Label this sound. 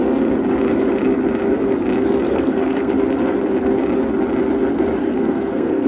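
snowmobile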